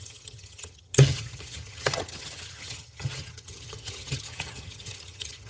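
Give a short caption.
Plastic bubble wrap being handled and pulled off a box.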